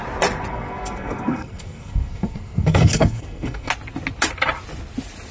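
Clicks of a motorhome's side entry door latch being worked as the door is opened. Then a series of knocks and clicks of a plastic lidded container being handled on a table, with one louder low thump about two and a half seconds in.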